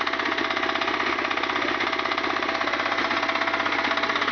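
A walking tractor's 188F single-cylinder air-cooled engine running steadily at an even speed, with a fast, regular firing beat.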